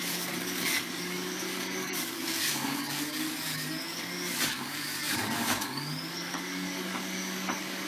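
Electric centrifugal juicer running as apples, a lemon and mint leaves are pushed down its feed chute and shredded. There is a steady motor hum with a high whine, both sagging in pitch under the load and climbing back about five and a half seconds in, and a few knocks along the way.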